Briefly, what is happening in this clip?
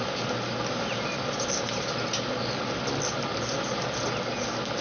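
Hummingbirds giving short, high, thin squeaky chirps several times over a steady background hum, with a few sharp clicks.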